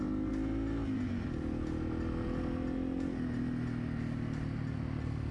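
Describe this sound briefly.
Motorcycle engine running under way, its pitch climbing and dropping back several times as it revs.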